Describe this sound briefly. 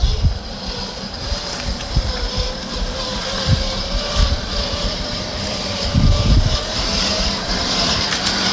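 Axial SCX10 III Gladiator RC crawler's electric motor and gear drivetrain whining as it crawls over terrain.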